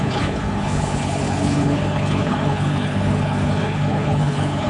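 Caterpillar Navigator 5500 piggyback forklift's engine running steadily, a little stronger from about a second in.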